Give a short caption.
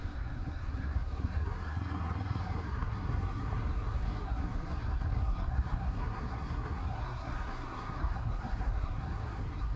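Kawasaki Ninja 250R's parallel-twin engine running as the bike rides along a street, its pitch rising and falling several times with the throttle and gear changes, over a steady low rumble, as heard from a helmet-mounted camera.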